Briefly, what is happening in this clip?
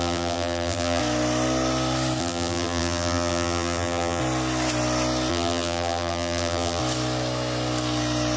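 Petrol brush cutter engine running at high speed while its blade cuts through weeds.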